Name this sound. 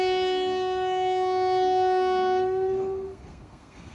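train horn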